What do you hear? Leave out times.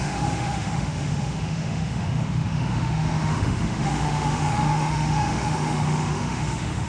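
Small engines of go-karts running on the track, a steady low hum with a higher whine that rises and falls in waves as karts come round and speed up.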